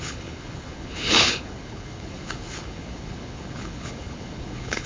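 Cards being handled: one soft swish of a card sliding across the deck or table a little over a second in, then a few faint light clicks.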